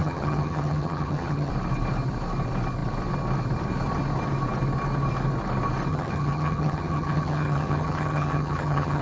Amners Farm, Burghfield, UK - Travelling in a 1930s steam engine
This is the sound of traveling on a vintage steam engine from the 1930s, made in Basingstoke. This amazing engine is powered entirely by steam, and what you can hear are the cogs and pistons turning, and the hiss of the steam and the fire. The steam whistle sounds when pressure created by steam forces air up through it.